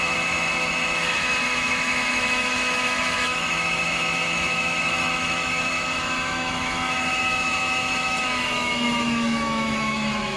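Thicknesser running as Sapele boards are fed through it: a steady motor whine that slides down in pitch over the last two seconds.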